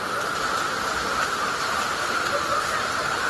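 Heavy rain pouring onto a flooded street, with the floodwater running: a steady, even hiss.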